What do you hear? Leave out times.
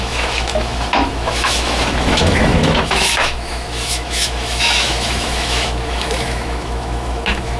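A steady low machine hum throughout.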